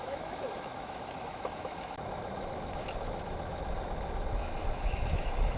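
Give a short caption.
Bow-mounted electric trolling motor running steadily with a constant whine, with a few small clicks.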